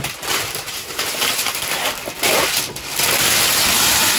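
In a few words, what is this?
backing film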